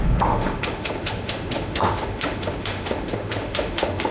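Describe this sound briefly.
Wire whisk beating batter in a stainless steel bowl.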